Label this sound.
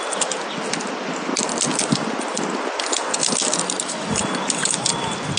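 clicks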